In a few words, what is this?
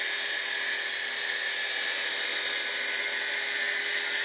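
CNC mill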